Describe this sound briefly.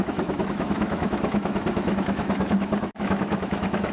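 Steam traction engine working under load pulling a plow: its exhaust beats out in a fast, steady chuff over the engine's running clatter.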